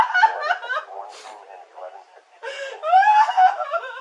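A woman crying and wailing in distress, with high-pitched cries that rise sharply in pitch. There are two loud bouts, one at the start and one near the end, with quieter sobbing between them.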